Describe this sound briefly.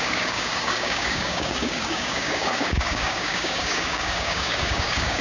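Pond water splashing and gurgling steadily as a crowd of koi churn the surface at the edge.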